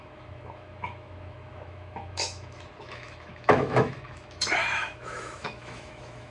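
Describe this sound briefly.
A man drinking ice water from a glass jar, with faint swallowing clicks while he gulps.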